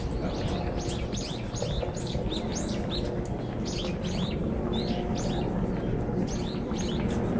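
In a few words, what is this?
birds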